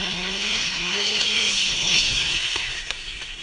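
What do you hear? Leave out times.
Chainsaw cutting into a spruce trunk under load.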